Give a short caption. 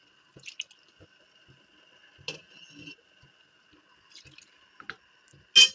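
Pot of lamb soup simmering: soft, irregular bubbling pops and drips, broken by a few sharper clicks.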